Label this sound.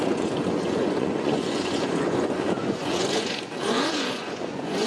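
tractor engine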